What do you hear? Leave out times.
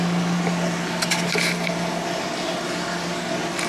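Steady low hum of a kitchen appliance running.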